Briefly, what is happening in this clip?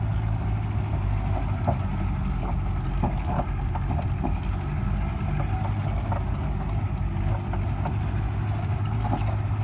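Jeep engine running steadily under load as it climbs a rough dirt track.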